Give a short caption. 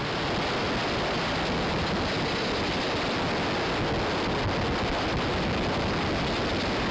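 Edge Marine Velocity LS 21-foot jet boat running at speed, loud and steady.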